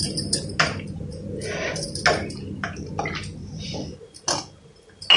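Cooking oil poured into an empty nonstick kadhai, giving faint scattered clicks and ticks over a low hum. A short, louder clatter comes near the end.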